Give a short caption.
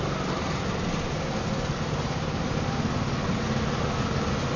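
Steady low rumble and hiss of background noise, with no distinct strokes or knocks standing out from it.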